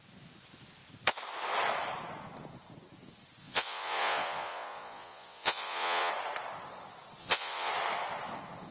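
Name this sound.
pistol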